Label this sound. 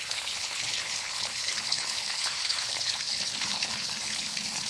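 stream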